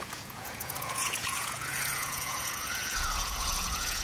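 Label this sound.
fishing reel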